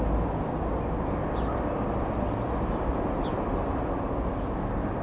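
Steady drone of a Piper PA-28-180 Cherokee's four-cylinder Lycoming piston engine and propeller as the light aircraft flies over.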